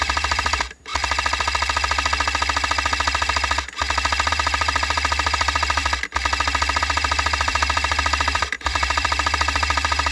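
Airsoft electric support gun with a box magazine firing long full-auto bursts: a fast, even rattle over a low motor hum. The rattle breaks off briefly five times as the trigger is released and pulled again.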